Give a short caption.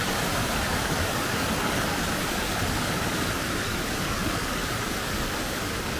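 Rain-swollen mountain river rushing in flood, a steady dense roar of water.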